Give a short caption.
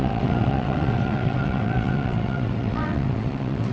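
Toronto subway train running into a station, heard from inside the car: steady wheel and rail rumble with a faint whine that drifts slightly lower as the train slows.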